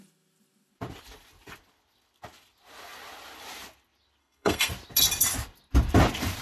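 Cardboard box and plastic packaging rustling and scraping as a whole house fan's plastic ceiling grille is handled and lifted out, in several irregular bursts, the loudest near the end. A brief low hum sounds at the very start.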